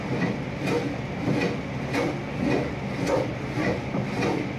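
Metal hand plane shaving a softwood board in short, quick strokes, about two a second, each stroke a brief scrape of the blade along the wood.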